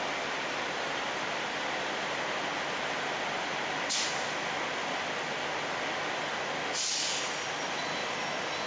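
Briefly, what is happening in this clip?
Steady noise of idling diesel semi trucks around a truck-stop fuel island.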